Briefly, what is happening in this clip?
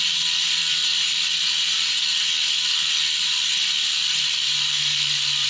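Six-pawl ratchet freehub of a Superteam carbon rear wheel clicking as the wheel spins freely without pedalling. The clicks run together into a fast, even, high-pitched buzz.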